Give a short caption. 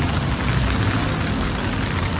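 Steady hiss of rain falling on the street.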